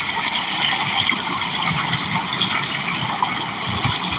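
Stream water running steadily over a small hand-built rock dam, a continuous splashing rush of a little waterfall. A brief low sound comes near the end.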